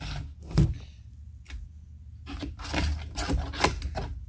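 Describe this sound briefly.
Homemade slime being stretched and kneaded by hand, giving irregular sticky clicks and pops, a few louder than the rest.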